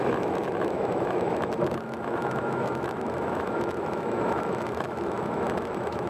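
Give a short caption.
Steady tyre and wind noise heard inside a car cruising at highway speed.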